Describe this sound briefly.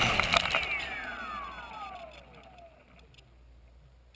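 A tricopter's three electric motors and propellers running loud and steady in flight, heard from the on-board camera.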